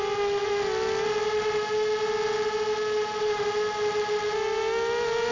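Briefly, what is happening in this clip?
QAV250 racing quadcopter's four brushless motors and propellers whining steadily in flight, heard from on board.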